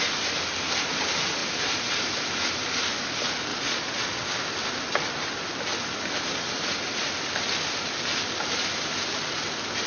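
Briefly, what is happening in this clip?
Fried rice sizzling in a wok on high heat while a spatula stirs and scrapes it, a steady hiss with quick repeated scraping strokes.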